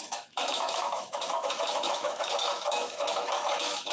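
Screwdriver scraping and clinking against a sheet-metal electrical panel box cover as the cover is worked loose, a dense run of metallic scrapes and rattles that starts about half a second in.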